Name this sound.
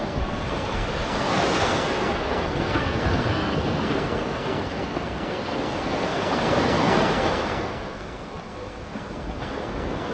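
sea waves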